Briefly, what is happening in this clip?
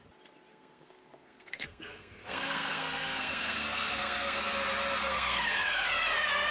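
Skil 360 Quick Select 4V cordless screwdriver whining as it drives screws.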